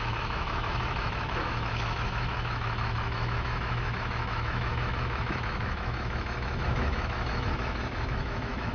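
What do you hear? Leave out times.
International DT466 7.6-litre inline-six diesel idling steadily.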